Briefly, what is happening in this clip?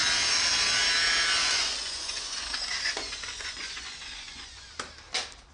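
Electric rotary car polisher with a foam pad running steadily at speed.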